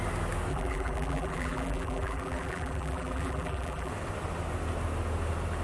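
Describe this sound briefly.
Diesel multiple-unit train's engine idling steadily with a low hum.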